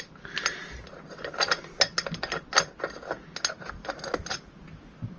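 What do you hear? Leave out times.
Small metal clicks and clinks of a hex key and screw against the metal side cover of an electric scooter hub motor as a cover screw is lined up and started by hand.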